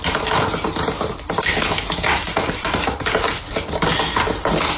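Wooden stir stick mixing thick chalk paint in a plastic tub: irregular soft clicks and scrapes of the stick against the tub's sides and bottom.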